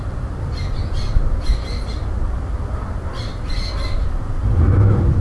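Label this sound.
bird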